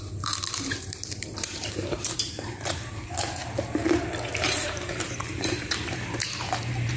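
Close-up chewing and crunching from a person eating raw leafy greens with rice and chicken: scattered crisp bites and mouth clicks over a steady low hum.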